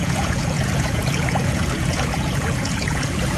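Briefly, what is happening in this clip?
A steady rush of noise, like floodwater flowing over a field, for most of the clip.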